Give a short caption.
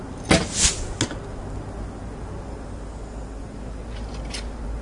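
Recurve bow shot.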